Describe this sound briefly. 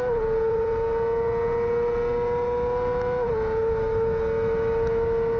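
Yamaha R6 600 cc inline-four racing engine at very high revs under full throttle.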